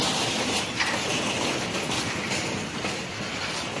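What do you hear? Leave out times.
Freight train of tank wagons rolling past close by: a steady rumble of steel wheels on rail, with repeated clicks as the wheels cross rail joints.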